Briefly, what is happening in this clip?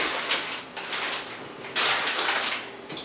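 Kitchen handling noises: a cupboard door being handled and snack packaging rustling and crinkling in short bursts.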